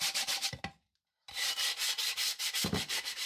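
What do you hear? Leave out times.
Hand sanding a pine board with a homemade wooden sanding block fitted with a hook-and-loop pad and sanding disc: quick back-and-forth scrubbing strokes, in several spells with short pauses between.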